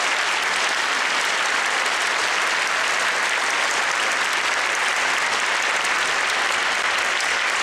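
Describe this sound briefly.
Concert hall audience applauding steadily, right after the orchestra's final chord.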